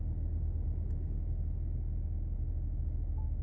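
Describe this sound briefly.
Heavy truck on the road: a steady low drone of engine and road noise.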